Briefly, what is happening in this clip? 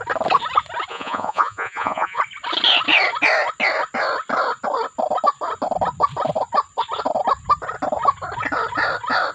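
White-breasted waterhens calling: a long, fast run of repeated clucking, croaking notes.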